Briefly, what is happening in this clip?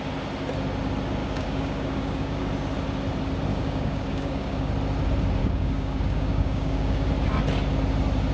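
Caterpillar 3126B diesel engine of a crane truck running under load while the telescopic crane boom is worked.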